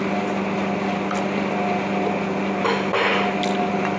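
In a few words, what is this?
knocking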